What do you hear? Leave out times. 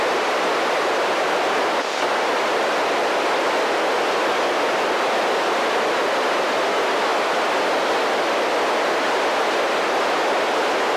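Steady static hiss from a handheld FM ham radio receiver with its squelch open, tuned to the SO-50 satellite downlink while no voice is coming through.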